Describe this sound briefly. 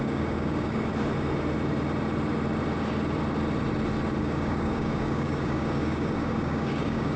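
Ford 6.4L Power Stroke V8 diesel running steadily at idle while it powers the hydraulics of the ETI articulating bucket boom as the boom is operated.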